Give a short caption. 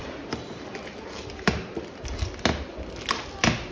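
Packing tape being peeled and torn off a cardboard box and the flaps pulled open. It comes as irregular sharp rips, scrapes and thumps of cardboard, several of them louder cracks.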